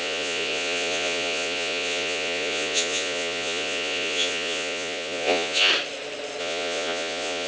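Light clinks and clicks of metal and glass as beer-bottling gear is handled: bottle caps, a steel funnel, glass bottles and a bench capper. One sharp, ringing clink about five and a half seconds in is the loudest, with a few smaller clicks around it, over a steady low hum.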